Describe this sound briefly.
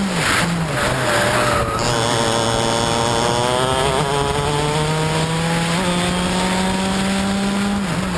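Racing kart's two-stroke engine at full throttle, heard onboard.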